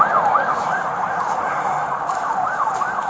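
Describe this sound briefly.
Emergency vehicle siren on a fast yelp.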